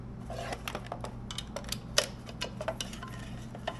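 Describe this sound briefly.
Socket wrench ratchet clicking in short, irregular runs and metal tool clinks as an 8 mm bolt is worked loose.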